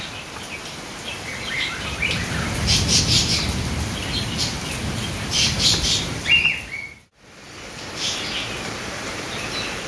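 Small birds chirping in short calls over a steady hiss of falling rain. The sound cuts out for a moment about seven seconds in, then the chirping goes on.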